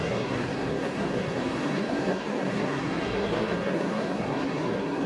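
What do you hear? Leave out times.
Open-top coal hopper cars of a CSX freight train rolling past at close range: a steady, unbroken rumble of steel wheels on the rail.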